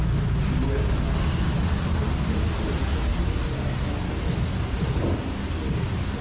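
Two sharp smacks of boxing gloves punching focus mitts in quick succession near the end, over a steady low background rumble.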